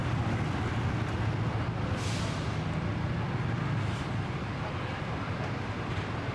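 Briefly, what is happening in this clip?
Scania K410 coach's diesel engine running as the bus creeps through a low-speed manoeuvre.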